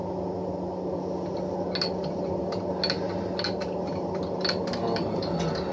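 Jet JMD-2S milling machine table being moved along under a dial test indicator: light, irregular metallic clicks from the feed mechanism, starting about two seconds in, over a steady low hum.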